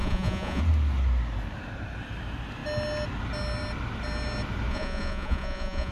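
2020 VW Tiguan R-Line's parking distance warning beeping five times, evenly spaced at about one and a half beeps a second, as the parking camera view comes on. A low rumble swells about half a second in, under a steady cabin hum.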